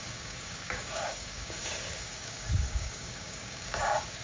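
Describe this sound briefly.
Kitchen cooking sounds.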